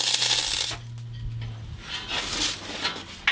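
MIG welder tacking an aluminium frame: the arc hisses for about a second over a low steady hum, and the hum dies away about one and a half seconds in.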